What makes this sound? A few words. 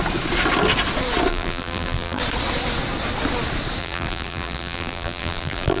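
cooking pot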